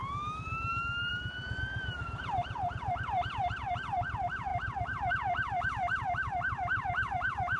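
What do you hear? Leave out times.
A 2005 Suzuki Boulevard C50's 805 cc V-twin idling at a standstill.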